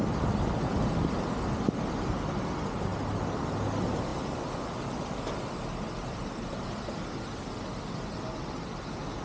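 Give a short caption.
Tyre and wind noise of a car driving along a city street.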